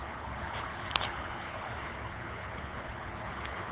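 Low, steady background hum with one light click about a second in.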